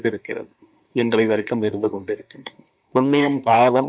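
A man speaking Tamil in short phrases with brief pauses. Under the speech, a faint, steady high-pitched tone runs for about two seconds, stopping near the end.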